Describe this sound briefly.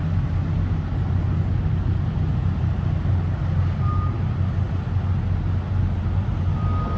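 Semi trucks hauling heavy loads drive past with their diesel engines running, over road noise.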